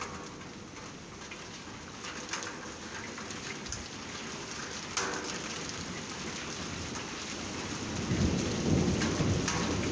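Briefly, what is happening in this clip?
Hail and rain pelting a flagstone patio and hedge.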